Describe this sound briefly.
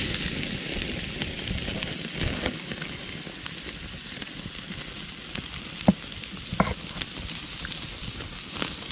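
Open wood fire burning with sharp crackles, and whole tandoori chicken sizzling in the pot over the flames.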